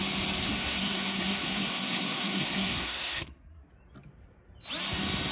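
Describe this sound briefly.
Cordless drill drilling pilot holes through a door hinge's screw holes into weathered wood.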